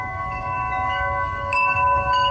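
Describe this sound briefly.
Dofrance tubular wind chimes, sets of long metal tubes struck by their hanging striker discs, ringing in overlapping sustained tones.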